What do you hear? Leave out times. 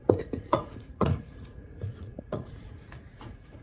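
Wooden spoon scraping and knocking against a tilted stainless steel pot as a cooked lentil and bulgur mixture is emptied into a glass dish.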